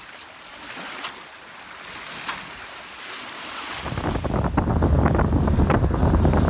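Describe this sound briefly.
Wind buffeting the microphone on a sailing boat at sea, over the wash of the water.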